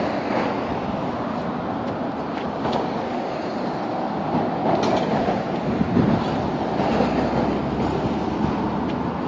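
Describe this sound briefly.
Road traffic: cars passing on a nearby road, a steady rushing noise that swells a little as each vehicle goes by.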